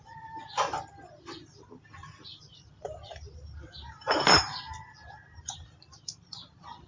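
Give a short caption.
Chickens clucking in the background.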